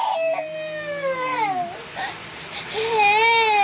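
A baby crying: a long falling wail, then a second wail starting near three seconds in.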